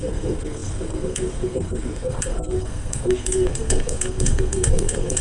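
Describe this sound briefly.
Small buttons on a budget action camera clicking as its menus are stepped through.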